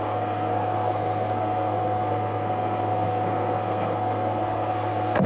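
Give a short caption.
Steady mechanical hum with a fainter higher tone, broken by three sharp cracks or knocks.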